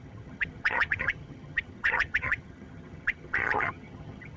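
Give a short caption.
Quail calling over and over.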